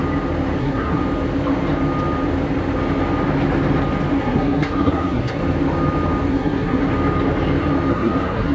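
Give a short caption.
Caterpillar 330D L excavator's diesel engine running steadily as the machine works.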